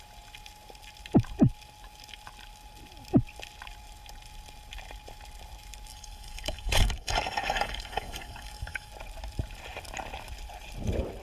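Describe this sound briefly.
Underwater sound recorded on a freediver's camera.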